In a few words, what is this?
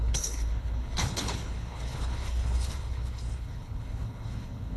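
lock and keys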